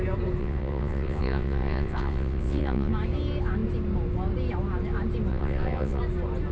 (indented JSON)
{
  "title": "Zhongxiao Road, Taipei - Blue Line (Taipei Metro)",
  "date": "2013-09-29 17:22:00",
  "description": "Hong Kong tourists dialogue sound, from Sun Yat-Sen Memorial Hall station to Taipei Main Station, Sony PCM D50 + Soundman OKM II",
  "latitude": "25.04",
  "longitude": "121.55",
  "altitude": "22",
  "timezone": "Asia/Taipei"
}